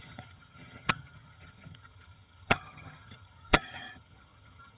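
Three sharp knocks, the last two each followed by a short ringing tone, like struck metal.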